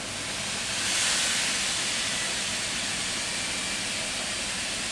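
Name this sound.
hiss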